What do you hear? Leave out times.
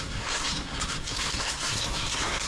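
Bicycle tyres rolling over a trail thick with dry fallen leaves, a continuous crunching crackle of many small ticks.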